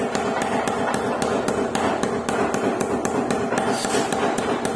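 Rapid, even tapping on a ceramic floor tile, about four knocks a second, over a steady hum; it stops suddenly near the end.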